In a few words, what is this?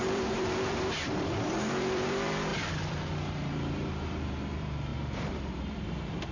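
car engine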